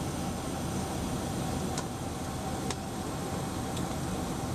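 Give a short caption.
Steady cabin noise of a Boeing 767-300ER in flight: jet engines and rushing air, with a faint steady whine and a few faint clicks.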